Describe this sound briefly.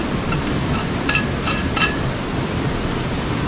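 Cooking at a camping gas stove: a steady hiss.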